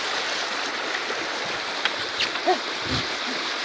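Steady rushing of fast river current around a drifting boat, with a few faint clicks and knocks in the second half.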